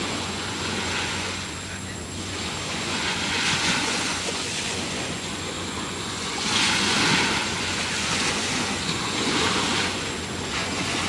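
Ocean surf washing ashore, swelling louder every few seconds, with wind rumbling on the microphone. A single sharp click near the end.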